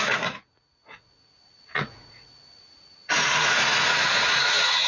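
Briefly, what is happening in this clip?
A 1:43-scale four-wheel-drive RC drift car's tiny electric motor and tyres whirring and scrubbing on a plastic cutting mat as it spins on the spot, in bursts.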